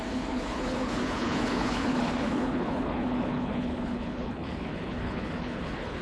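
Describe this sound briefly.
A freight train of open wagons running past close alongside on the next track, loud: a rolling rumble of wheels with clatter over the rail joints.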